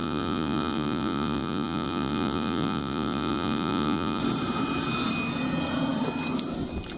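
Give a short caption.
Webasto diesel heater running at full load with the cabin blower fan at full speed: a steady rush of air and burner noise with a high, even fan whine.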